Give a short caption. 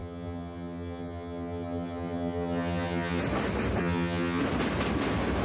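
Diesel freight train approaching with a rising locomotive engine hum.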